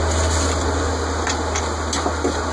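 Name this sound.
carburetor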